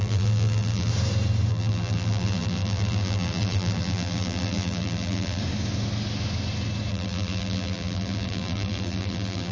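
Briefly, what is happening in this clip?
Norfolk Southern freight train passing close by, led by GE Evolution-series diesel locomotives.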